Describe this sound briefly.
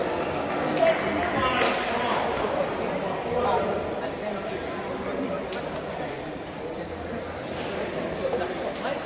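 Table tennis ball clicking on bats and table and bouncing, echoing in a large hall, under the chatter and shouts of players and spectators.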